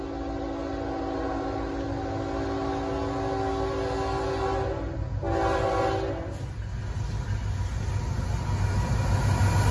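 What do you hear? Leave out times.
Air horn of a CSX GE ET44AH diesel locomotive leading an intermodal train.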